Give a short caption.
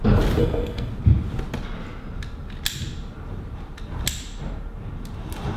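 Plastic heating pipe being cut to length with ratchet pipe shears and handled among the pipes under the floor: irregular sharp clicks and knocks with rustling between them.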